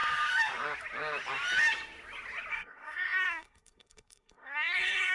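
A flock of white domestic geese and their goslings calling over one another for the first three seconds or so. Then two long meows from a cat, each rising then falling in pitch, about a second and a half apart.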